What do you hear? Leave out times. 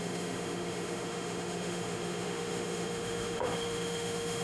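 Electric thread-ice (silltaerae) bingsu machine running steadily, a constant motor hum with a whine, as its drum extrudes fine strands of chocolate ice.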